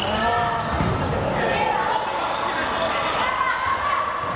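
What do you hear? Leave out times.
Indoor volleyball match in a large echoing sports hall: the ball struck by hands in sharp knocks while players and spectators shout and cheer.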